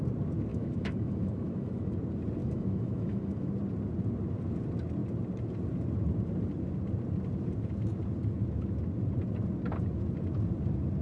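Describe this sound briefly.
Steady rumble of a car driving, heard from inside the cabin.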